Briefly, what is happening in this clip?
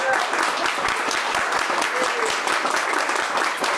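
Audience applauding with dense, steady clapping.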